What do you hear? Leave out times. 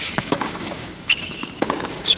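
Tennis rally on a hard court: irregular sharp pops of racket strikes on the ball and ball bounces, from a serve onward.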